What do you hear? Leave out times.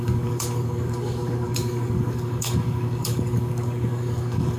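Close-up eating sounds: chewing crispy fried chicken neck, with scattered sharp mouth clicks and smacks, over a steady low hum.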